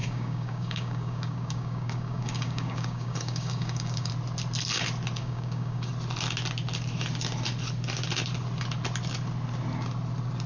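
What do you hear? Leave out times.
A small seed packet being handled and picked open, with scattered soft crinkling and rustling at irregular moments.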